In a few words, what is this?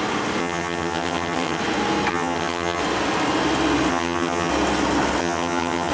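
combine harvester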